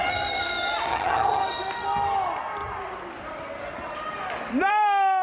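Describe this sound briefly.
Basketball shoes squeaking on a hardwood gym floor during play.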